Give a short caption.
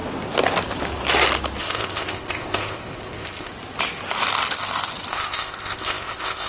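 Stainless steel camp cookware handled on a metal camp table: a run of light metallic clinks and knocks, scattered and irregular, as a steel pot is set on a stainless folding firebox and a hand coffee grinder is put down.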